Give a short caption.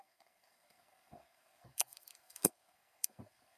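Scattered small clicks and taps of hands handling wire leads, heat shrink tubing and a lighter.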